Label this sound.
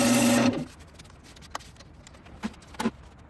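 wood lathe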